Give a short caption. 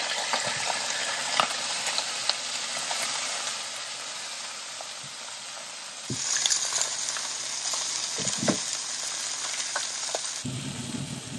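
Skin-on fish fillets sizzling in hot oil in a frying pan.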